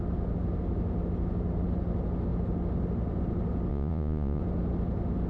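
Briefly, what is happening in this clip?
Robinson R22 helicopter's piston engine and rotors running steadily as heard from inside the cockpit, a loud, even drone.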